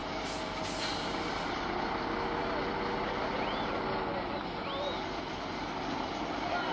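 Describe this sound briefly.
Heavy diesel engine of a mobile crane running steadily under load as it hoists a steel footbridge off a lorry trailer.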